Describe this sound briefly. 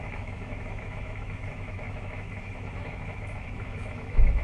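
Steady hum and hiss of an aquarium pump, heard by a camera submerged in the tank.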